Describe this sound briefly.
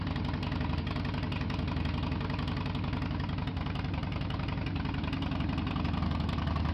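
2007 Harley-Davidson Sportster 1200 Custom's V-twin with Vance & Hines exhaust, started from cold: a few faint clicks.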